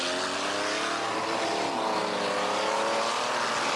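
Ford Bronco's engine revving hard under full throttle as the truck launches, heard from inside the cab. Its pitch climbs, dips about two seconds in, then climbs again.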